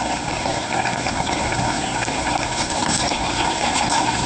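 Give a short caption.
Udon soup simmering in a stainless steel pot on a portable gas stove.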